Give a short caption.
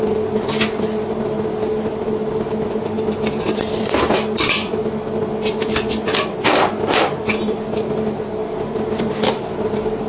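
MIG welding on a steel box-section beam: a crackling, spitting arc hiss in two runs.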